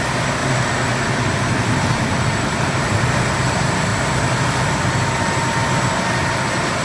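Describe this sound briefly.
Jagenberg Diana folder-gluer running at high speed, about 670 metres per minute: a steady, even machine noise with a low hum and a few faint, steady higher tones.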